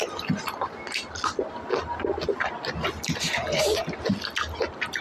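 Close-up wet chewing and lip-smacking of a mouthful of pork trotter curry and rice, a quick irregular run of sticky mouth clicks and smacks.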